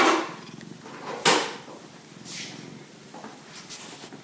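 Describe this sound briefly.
Domestic cat purring steadily.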